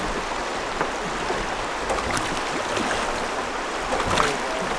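Fast river water rushing around a drift boat, a steady hiss of riffles, with a few faint knocks.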